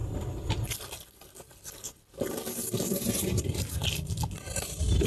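Scattered small knocks and scraping from apricots being tipped out of a metal colander into a plastic basin, starting about two seconds in.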